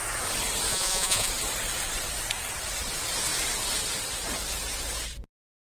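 Steady, even hiss of outdoor background noise picked up by the camera's microphone, with a couple of faint ticks. It cuts off abruptly to silence shortly before the end.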